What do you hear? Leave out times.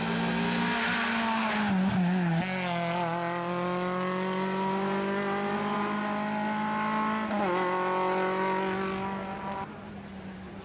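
Race car engine pulling hard up a hill-climb course.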